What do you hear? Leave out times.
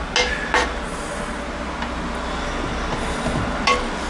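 Wooden spatula scraping and knocking against a frying pan and the rim of a blender jar: a few short, sharp taps that ring briefly.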